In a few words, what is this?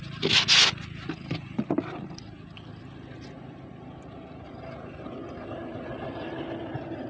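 scrape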